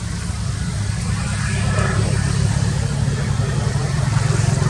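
A low, steady motor-vehicle engine hum that grows gradually louder toward the end.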